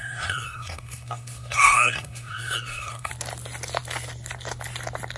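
Newborn Chinese crested–cocker spaniel puppies squealing: three thin, high squeaks falling in pitch, the middle one wavering and loudest. Faint wet licking clicks come from the mother cleaning a newborn.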